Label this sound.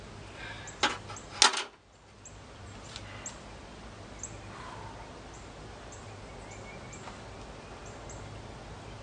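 strap fastening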